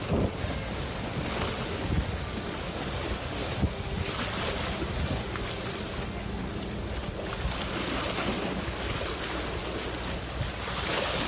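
Small waves washing and splashing against the rocks of a stone breakwater, with strong wind buffeting the microphone as a low rumble.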